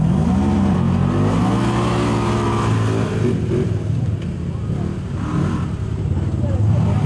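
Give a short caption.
Side-by-side UTV engines, a CFMOTO ZForce 950 Sport and a Polaris RZR, revving hard as they race. The pitch climbs and drops again and again as the drivers accelerate and back off over the jumps.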